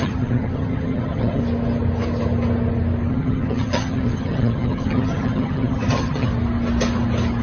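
A steady low mechanical hum with one constant tone through it, and a few faint clicks scattered across it.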